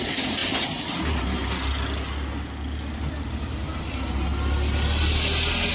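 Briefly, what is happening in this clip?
A steady low outdoor rumble.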